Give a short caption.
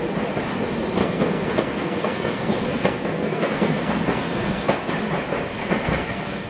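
Tobu 50000 series electric train pulling away from the platform. Its inverter and traction motors whine in steadily rising tones.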